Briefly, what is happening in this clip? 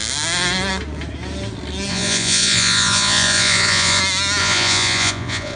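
Small youth dirt bike engine revving hard under load up a steep dirt climb.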